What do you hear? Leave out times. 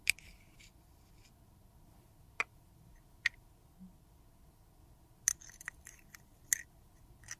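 Spatula scraping and digging lipstick out of a metal lipstick tube.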